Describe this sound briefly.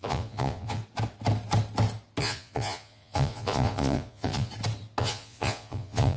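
Kitchen knife chopping tomatoes on a wooden cutting board.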